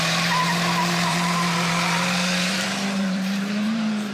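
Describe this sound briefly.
A car engine revved hard and held at high revs, with squealing tyres, during a street burnout.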